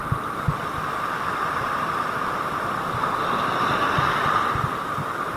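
Rough surf washing in over a rocky shore, a steady rushing, with scattered short low thumps.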